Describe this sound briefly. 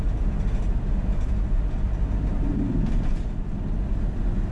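Steady low road and engine rumble inside a car's cabin at expressway speed.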